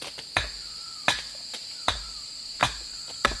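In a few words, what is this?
tool strikes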